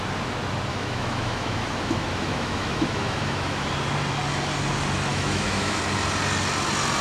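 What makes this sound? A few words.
traffic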